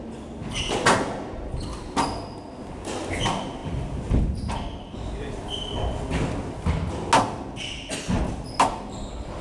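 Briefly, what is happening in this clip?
Squash rally.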